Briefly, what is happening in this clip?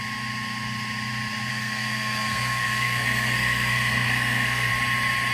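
iDraw 2.0 pen plotter with a laser module running an engraving job: the stepper motors and the laser's cooling fan give a steady hum, and the low tones change a few times as the head moves.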